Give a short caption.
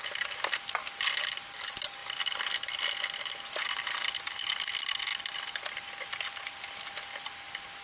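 Small clicks, taps and rattles of metal parts and tools being handled on a vacuum tube amplifier chassis.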